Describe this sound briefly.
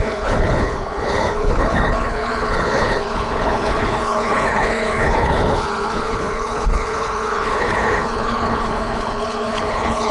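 Skydio 2 quadcopter drone hovering, its propellers whining at a steady, slightly wavering pitch, with irregular low rumbles underneath.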